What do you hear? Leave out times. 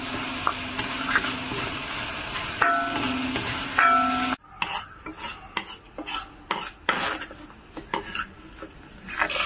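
Kerala sambar tempering of shallots, dried red chillies and curry leaves sizzling in hot oil while being stirred, the spoon clinking repeatedly against the pan.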